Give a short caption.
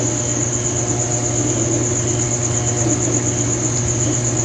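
Crickets trilling in one steady, unbroken high-pitched chorus, over a low steady hum.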